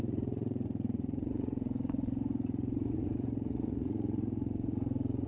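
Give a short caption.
Yamaha Wolverine side-by-side's engine running at low speed while crawling over rock, its pitch rising and falling slightly, with a few light clicks and rattles.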